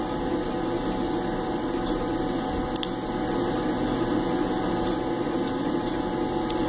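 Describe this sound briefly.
Steady electrical hum of room tone.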